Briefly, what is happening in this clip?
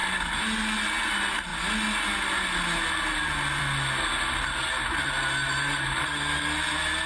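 V6 race car engine heard from inside the cockpit at racing speed. The pitch climbs and drops back again and again as the driver shifts up through the gears.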